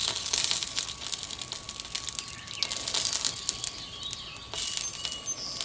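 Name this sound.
basting meat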